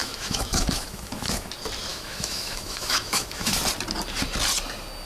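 Box and packaging being handled during an unboxing: scattered clicks and knocks with light rustling, the loudest knock about a second in.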